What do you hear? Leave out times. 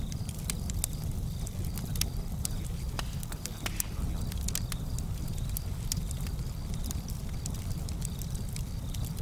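Fire crackling: a steady low rumble with many scattered, irregular sharp pops and snaps.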